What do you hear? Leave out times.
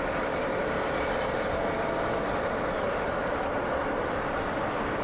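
Motorboat engine running steadily.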